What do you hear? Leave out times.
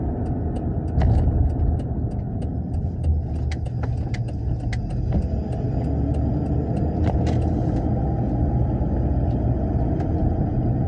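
Road and engine noise inside a moving car's cabin: a steady low rumble.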